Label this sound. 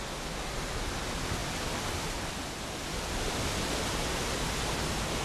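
waterfall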